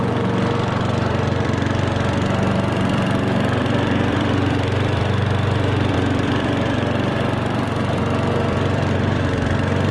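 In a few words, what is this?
lawn mower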